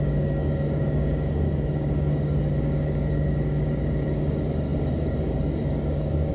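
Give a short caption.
Steady drone of a C-2A Greyhound's twin turboprop engines and propellers heard inside the cockpit, a loud unchanging hum with a strong low tone, during a carrier landing approach.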